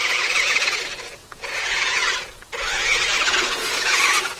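Ruko 1601AMP amphibious RC car's electric drive motor and plastic gearbox whining with a gritty rattle as it is driven on grass, cutting out briefly twice in the middle when the throttle is released.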